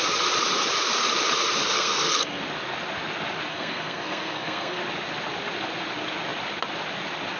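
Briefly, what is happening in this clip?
Shallow stream water running steadily over rocks at a small waterfall, with no other distinct sounds. Its loudness jumps up and down abruptly several times.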